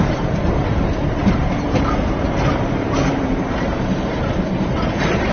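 Passenger train running along the track, heard from inside a carriage: a steady rumble of wheels on rails with a few sharp clicks.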